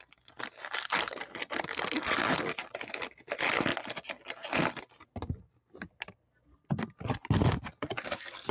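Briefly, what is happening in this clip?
Foil trading-card pack wrappers of Panini Mosaic football cards being torn open and crinkled by hand, in repeated bursts with short pauses between packs.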